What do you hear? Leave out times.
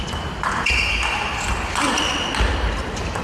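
Table tennis rally: the plastic ball clicking off the bats and bouncing on the table in an uneven back-and-forth, with a few short high squeaks between the hits.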